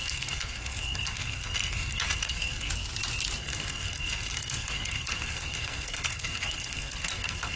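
Campfire crackling, with irregular sharp pops of burning wood, over a steady high pulsing chirp of crickets and a low rumble.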